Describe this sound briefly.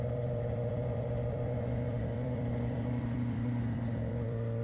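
Motorcycle engine running steadily while the bike is under way, its pitch drifting gently up and down with the throttle.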